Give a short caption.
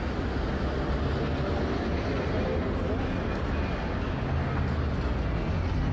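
Steady rumble of street traffic on a busy city boulevard.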